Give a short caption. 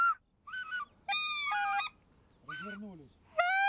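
Hunter's goose call imitating white-fronted geese: separate high honks.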